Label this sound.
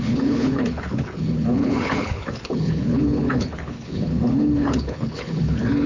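washing machine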